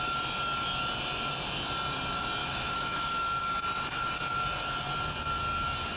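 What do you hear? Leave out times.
A steady mechanical whine holding one high pitch over a constant hiss, with a few light clicks.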